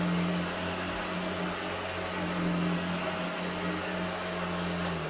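Vintage Hoover Junior upright vacuum cleaner running on thick carpet: a steady motor hum with rushing air. Near the end there is a click, and the motor's pitch drops as it switches off and winds down.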